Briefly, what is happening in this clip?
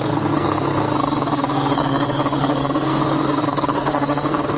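Quadcopter's electric motors and propellers whining steadily, heard close up from the camera on the craft.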